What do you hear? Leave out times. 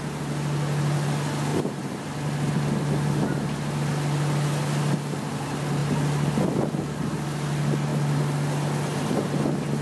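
A boat's engine running steadily under way, a constant low hum, with wind gusting on the microphone.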